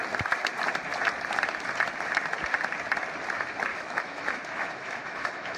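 Audience of schoolchildren and adults applauding, a dense, steady clatter of many hands clapping that eases off slightly near the end.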